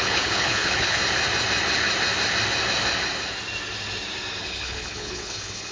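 Bandsaw resawing a solid mahogany board in half along a tall fence: a steady hiss of the blade cutting through the wood. About three and a half seconds in the cut ends and the sound drops to the quieter steady run of the saw.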